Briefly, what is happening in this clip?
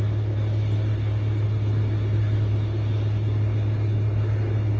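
A steady low hum under a faint, even hiss, unchanging throughout.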